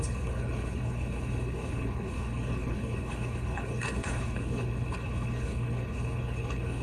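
Steady low hum of a kitchen appliance running, with a few faint clicks and one sharp plastic click about four seconds in as the screw cap goes back onto a plastic jug.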